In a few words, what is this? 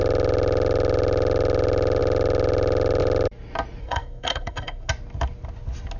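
laptop case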